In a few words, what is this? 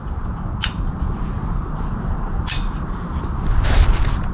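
switch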